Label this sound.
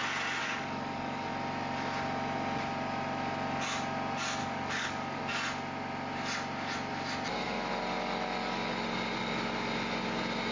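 compressed air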